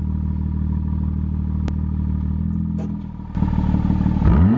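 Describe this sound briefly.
BMW 340i's turbocharged inline-six revved through its M Performance exhaust. About six quick blips rise and fall in pitch, some held a little longer, with crackles on the overrun between them.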